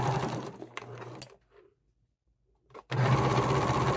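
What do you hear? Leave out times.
Domestic electric sewing machine stitching in four short runs with brief stops between them.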